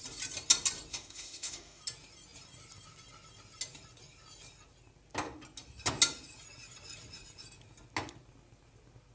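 Wire whisk scraping and clicking against a steel saucepan, whisking a bubbling butter-and-flour roux. The strokes come irregularly with a few sharp clanks, then stop about eight seconds in.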